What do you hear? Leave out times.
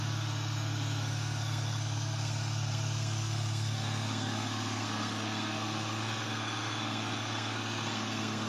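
The diesel engine of an articulated underground mining vehicle running steadily at one speed.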